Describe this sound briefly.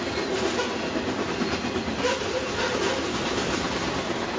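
A freight train's cars (boxcars, tank cars and covered hoppers) rolling steadily past close by. It gives a continuous rumble of steel wheels on rail, with a constant patter of clicks and clacks from the wheels and trucks.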